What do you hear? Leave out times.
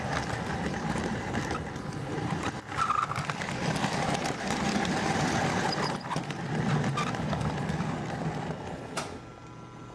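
S-gauge model train rolling along the track, heard close up from the flatcar riding on it: the small electric motor and gears of a Flyonel Docksider switcher running steadily, with wheel rumble and small clicks over the rail joints.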